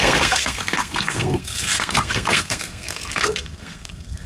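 A northern pike thrashing in the wet slush at the edge of an ice-fishing hole: a burst of splashing and crunching slush at first, then irregular slaps and rustles that die down near the end.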